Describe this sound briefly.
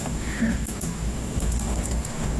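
Computer keyboard being typed on.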